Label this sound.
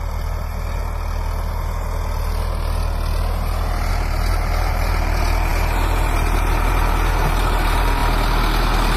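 tractor engine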